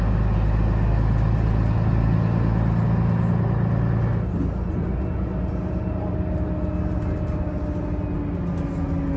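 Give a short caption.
1982 Scania BR112DH double-decker bus's diesel engine running under power, heard from inside the bus.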